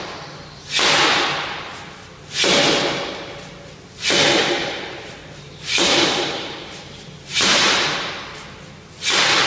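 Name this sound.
makiwara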